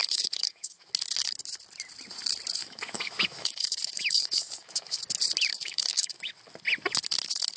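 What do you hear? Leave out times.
Pekin ducklings peeping over and over in clusters of high calls, with scratchy rustling and sharp little taps close to the microphone as they move about in wood shavings.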